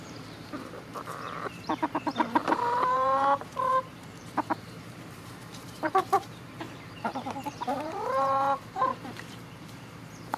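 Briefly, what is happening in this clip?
Chickens clucking in runs of short quick clucks.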